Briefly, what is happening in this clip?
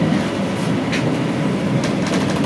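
Inside a Toronto Rocket subway car on TTC Line 1, the train running along the track: a steady rumble of wheels and running gear.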